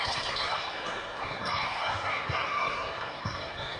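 Basketball being dribbled on a hardwood gym floor, repeated thumps of the ball, with short high squeaks of sneakers on the court over steady crowd chatter in the gym.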